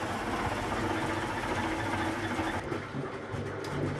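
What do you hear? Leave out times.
Huwa Deluxe 65 washing machine in its wash cycle.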